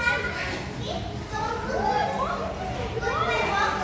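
Young children's voices at play: high calls and squeals, some rising in pitch.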